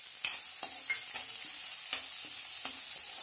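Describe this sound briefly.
Chopped onions sizzling in hot oil in a kadhai, a steady hiss.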